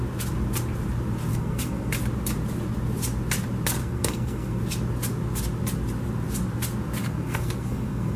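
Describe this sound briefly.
A deck of tarot cards being shuffled by hand.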